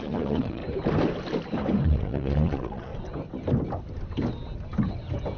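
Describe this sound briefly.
Water lapping against a small aluminium boat's hull, with irregular knocks and rustles from gear moving in the boat.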